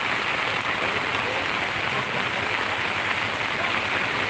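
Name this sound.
rain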